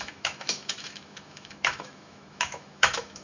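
Keys clicking on the Schneider Euro-PC's built-in keyboard as a short calculation is typed, about ten keystrokes at an uneven pace. The loudest strokes fall near the end.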